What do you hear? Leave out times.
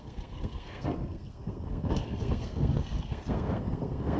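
Wind rumbling on the microphone of an action camera worn by a rider descending a dirt downhill mountain-bike trail, mixed with the bike's tyre noise and rattle; the rumble surges and fades with speed and bumps.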